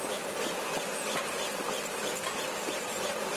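HRZD-W450 chocolate fold-wrapping machine running, a steady mechanical clatter with a quick, regular ticking of about four ticks a second.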